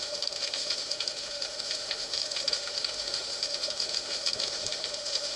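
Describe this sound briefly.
Underwater ambience picked up through the camera underwater.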